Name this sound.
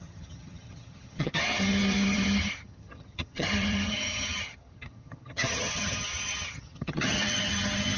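electric screwdriver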